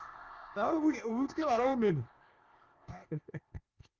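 A man laughing: a loud, drawn-out laugh with swooping pitch from about a second in, then a few short chuckles near the end.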